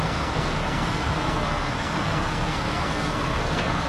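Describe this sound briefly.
Heavy diesel engines of an excavator and a dump truck running steadily during loading, a continuous low drone with a faint steady whine above it.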